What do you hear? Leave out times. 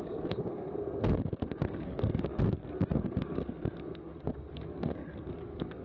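Cyclocross bike and its mounted camera rattling and knocking as the bike bounces over a bumpy grass course, with rapid irregular clatter over a steady rush of tyre and wind noise.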